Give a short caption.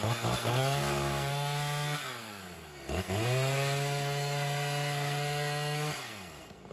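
Ported Homelite Super XL Auto two-stroke chainsaw idling.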